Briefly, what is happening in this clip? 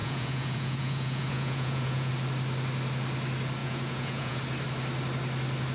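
Engine of a river push boat running steadily under way: a constant low hum with a broad rushing noise over it.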